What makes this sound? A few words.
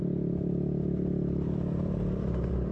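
motorcycle engine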